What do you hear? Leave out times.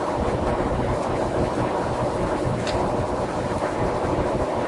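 Steady low background rumble and hiss.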